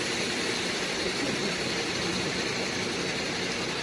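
An engine running steadily under a broad hiss, with no strokes or changes.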